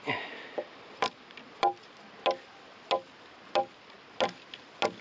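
Aitor Oso Blanco sawback knife chopping into a firm branch: after a brief rustle, seven sharp blade strikes in an even rhythm, about one every two-thirds of a second, starting about a second in.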